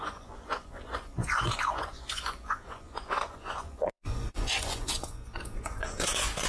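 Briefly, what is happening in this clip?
Ice being bitten and chewed close to the microphone: a run of irregular, crisp crunches.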